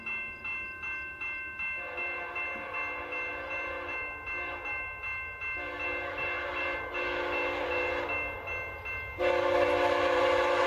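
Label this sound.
train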